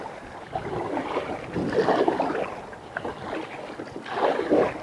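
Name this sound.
water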